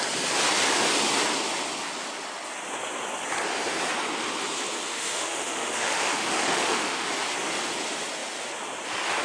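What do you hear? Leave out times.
Surf breaking on a shingle beach.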